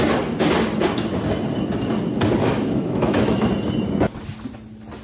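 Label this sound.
handling noise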